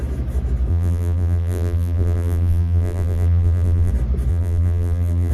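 Pencil scratching on paper as a short note is written by hand, over a steady low hum.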